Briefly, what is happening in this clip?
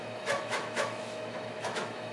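Xerox Alto keyboard keys clicking several times at an irregular pace over the steady hum of the Diablo disk drive. The drive is spinning smoothly on its replacement spindle.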